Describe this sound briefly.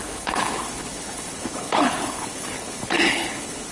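Tennis rackets striking the ball in a rally on a grass court.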